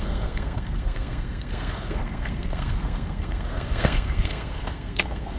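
Wind buffeting the microphone over small waves lapping on a rocky shore. About three and a half seconds in there is a brief swish as a spinning rod casts a lure, then a sharp click a second later as the spinning reel's bail closes.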